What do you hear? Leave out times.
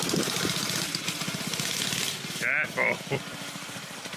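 Small engine of a child's off-road go-kart buggy running with a rapid firing beat.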